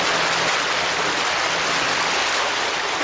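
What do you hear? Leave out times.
Steady rush of water churned up by a motorboat running at speed, with the engine's low hum faintly underneath.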